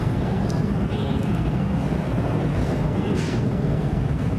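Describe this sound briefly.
A steady, loud, low rumbling noise with no clear rhythm or pitch.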